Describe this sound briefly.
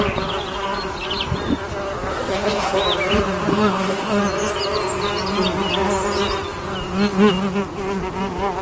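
Red mason bees (Osmia cornuta) buzzing, with males scrambling to mate with a female.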